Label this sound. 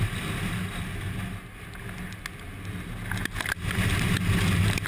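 wind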